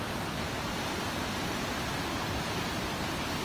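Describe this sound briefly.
Steady rush of heavy whitewater forced through a narrow rock gorge: the Waikato River at Huka Falls.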